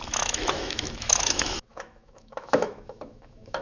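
Hand ratchet on a long extension, turning an oil filter wrench, clicking in quick runs to loosen the oil filter. The ratcheting stops abruptly a little under two seconds in, followed by a couple of light knocks.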